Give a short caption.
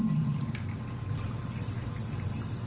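Urinal flushometer valve flushing.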